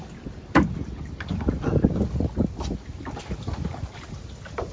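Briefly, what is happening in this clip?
Irregular knocks and thumps aboard a small riverboat.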